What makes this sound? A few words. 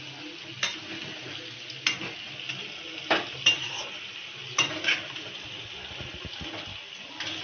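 frying pan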